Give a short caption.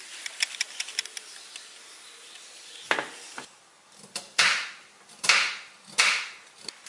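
Kitchen knife slicing a raw carrot into rounds on a cutting board.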